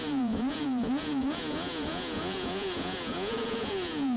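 Yamaha R1 inline-four sportbike engine revved in quick throttle blips, two or three a second, its pitch jumping up and dropping back each time. Near the end it is held at higher revs for about a second, then falls away.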